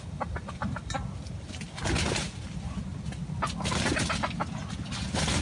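Junglefowl rooster clucking in short bursts: one group about one and a half seconds in, a quick run of clucks about three and a half seconds in, and another group near the end.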